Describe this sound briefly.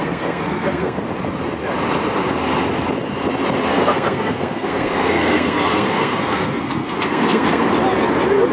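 A column of heavy military vehicles driving past on a city street, with diesel engines running.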